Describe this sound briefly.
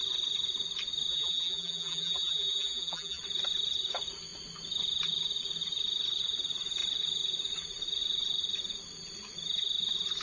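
Crickets chirping: a high, shrill trill that comes in short bursts one after another, with a couple of brief pauses. Faint clicks from the campers' eating are heard under it.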